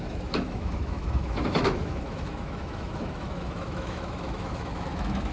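Flatbed tow truck's engine idling steadily with a low rumble. A few short clicks and rustles come about half a second and one and a half seconds in, as the plastic-wrapped scooter on the bed is handled.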